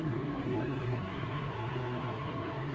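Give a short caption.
Boeing 777-300 jet engines running at low taxi thrust as the airliner turns onto the runway: a steady rumble with a few held whining tones.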